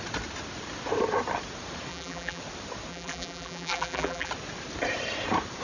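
Eggs being handled in an egg carton: a few faint, scattered taps and clicks of shell against carton and shell.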